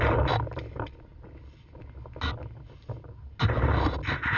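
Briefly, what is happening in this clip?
Wind buffeting and handling noise on a body-worn camera as a paintball player moves over wood-chip ground between inflatable bunkers, coming in surges with a constant low rumble. A few sharp knocks break through.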